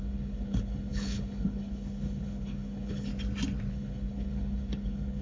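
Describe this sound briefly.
Light handling noise: scattered small clicks and rubbing.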